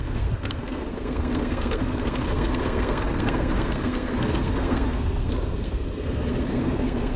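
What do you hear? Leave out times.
Mountain bike riding fast down a dirt trail: a continuous rush of wind and tyre noise with rattles and knocks as the bike runs over bumps, over a steady low hum.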